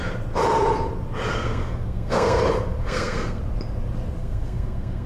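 A man breathing heavily while flexing: about five forceful breaths in and out, the loudest about a second and two and a half seconds in, then quiet.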